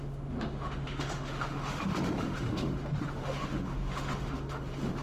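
Wort being stirred in a brew pot with a spoon to dissolve liquid malt extract: liquid sloshing with small irregular clinks and scrapes, busiest about two seconds in.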